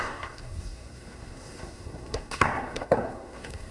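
Serving utensils knocking and clinking against a platter and dishware as noodles are served out. There is one knock at the start and a cluster of several about two and a half to three seconds in.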